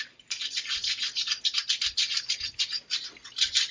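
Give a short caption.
A Nakayama namito tomo nagura rubbed quickly back and forth along the chamfered edge of a wet, hard Nakayama kiita natural whetstone: a rapid, gritty scraping of stone on stone.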